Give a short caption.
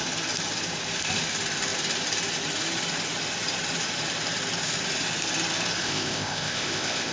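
Electric motor spinning a bicycle robot's heavy gyroscope flywheel through a belt drive: a steady mechanical hum.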